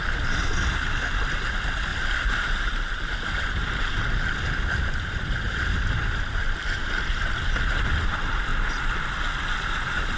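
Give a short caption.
Water rushing along the hull of an RS100 sailing dinghy under way, with wind rumbling on the camera microphone.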